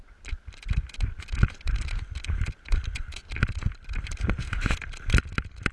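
A paintball player running hard over soft forest ground, close to the microphone: irregular heavy footfalls, about two to three a second, with his gear knocking and rattling at each stride.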